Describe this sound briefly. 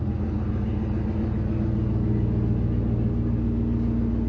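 Chevrolet pickup truck's engine idling steadily as the truck reverses slowly.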